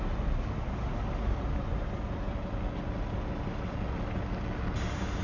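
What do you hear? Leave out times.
Steady city traffic noise with wind rumbling on the microphone.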